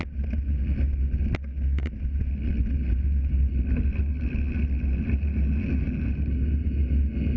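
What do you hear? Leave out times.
Mountain bike riding fast over a dirt trail, heard from a frame-mounted camera: heavy rumble of wind and tyres on the microphone, with many sharp rattles and knocks from the bike over bumps.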